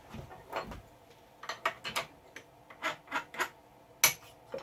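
Scattered small clicks and taps of hand work at a benchtop mini mill's spindle as the cutting tool is taken out, with one sharper knock a little past four seconds in.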